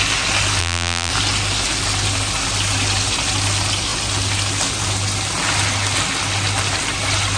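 Chicken skewers sizzling steadily in shallow oil in a nonstick frying pan as they are turned over one by one. A low hum pulses underneath, a little more than once a second.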